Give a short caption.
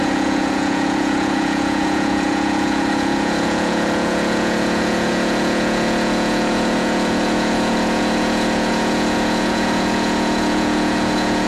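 Small four-stroke gas engine of a 2024 Phatmoto Rover motorized bicycle running steadily while riding at cruising speed.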